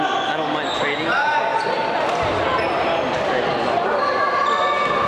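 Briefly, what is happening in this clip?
Echoing gymnasium sounds of badminton play: sneakers squeaking in many short chirps on the hardwood floor, with racket-on-shuttlecock hits and background voices around the hall.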